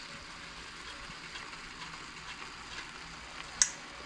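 A pan of frying vegetables sizzling with a steady hiss. One sharp tap near the end.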